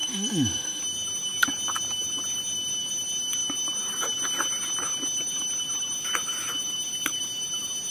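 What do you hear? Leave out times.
A man eating by hand: soft mouth and chewing clicks.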